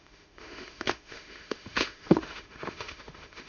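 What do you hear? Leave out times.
Dry, unsoaked floral foam being crushed and crumbled in the hand.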